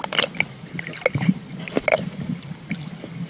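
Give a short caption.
Underwater sound of scuba divers breathing.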